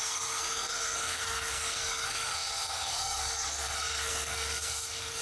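Electric air blower running steadily, a single motor whine over a loud rush of air, blowing dust out of an opened laptop.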